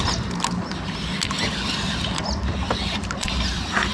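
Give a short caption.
Daiwa Alphas baitcasting reel being handled and reeled.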